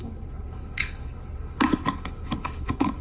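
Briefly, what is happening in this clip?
Bottled latte poured from a plastic bottle over ice into a glass mug.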